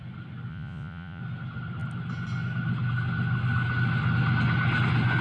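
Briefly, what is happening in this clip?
GEU40 diesel-electric locomotive approaching at speed.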